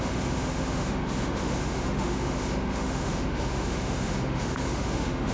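Aerosol can of OFF! insect repellent hissing steadily in a long, near-continuous spray, with two faint brief clicks in the second half.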